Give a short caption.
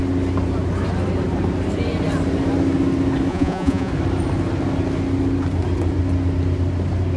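A motor vehicle engine running steadily with a constant low hum.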